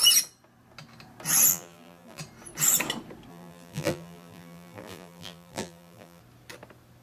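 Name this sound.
file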